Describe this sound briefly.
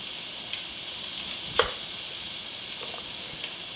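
Chef's knife cutting a tomato into wedges, the blade knocking on a wooden cutting board in a handful of sharp taps.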